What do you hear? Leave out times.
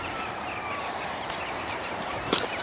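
A distant siren wailing slowly up and down in pitch over steady outdoor background noise.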